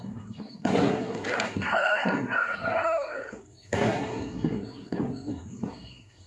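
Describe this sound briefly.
Large paper firecrackers (mercon) going off in a string of sharp bangs with crackling tails.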